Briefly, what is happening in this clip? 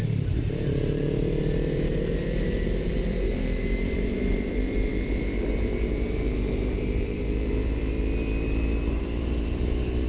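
Sport motorcycle engine heard from the rider's seat with wind rush on the microphone.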